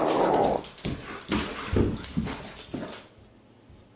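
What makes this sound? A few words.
dog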